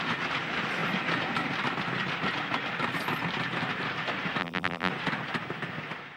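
Passenger coaches of a steam-hauled train rolling past close by, their wheels clicking over the rail joints amid steady rumble. The sound fades and cuts off abruptly near the end.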